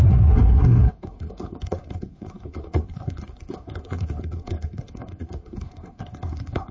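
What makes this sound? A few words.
car, keyboard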